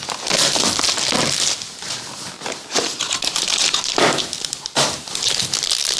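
Cardboard trading-card box being handled and opened, with scattered taps and clicks and a sharp one about three and a half seconds in, then a foil card pack crinkling as it is pulled out and torn open near the end.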